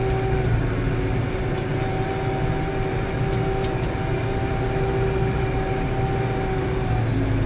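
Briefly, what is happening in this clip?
New Holland tractor's diesel engine running steadily under load, heard from inside the cab, with a steady whine that shifts in pitch now and then.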